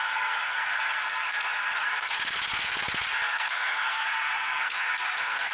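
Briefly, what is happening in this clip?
Steady roar of a propane forge burner under clusters of hammer blows and clanking on hot steel flat bar as it is bent over a steel mandrel.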